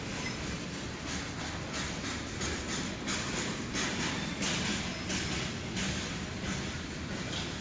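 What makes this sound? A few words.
freight train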